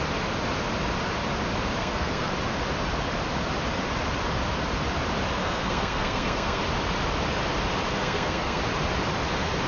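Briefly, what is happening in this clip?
A swollen river in flood rushing steadily: an even, unbroken hiss of fast water.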